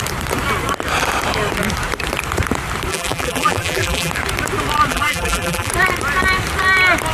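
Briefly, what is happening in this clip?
Rain pattering on a plastic cover wrapped over the camera: many small, irregular taps throughout.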